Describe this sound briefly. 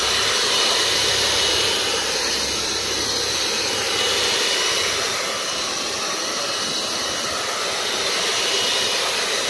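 Electric heat gun running steadily, its fan blowing hot air with a thin high whine, heating a seat cover so the material goes soft for fitting.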